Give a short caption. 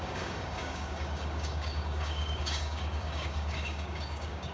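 Freight train cars rolling past, a steady rumble with irregular sharp clicks and clacks of wheels over the rail joints.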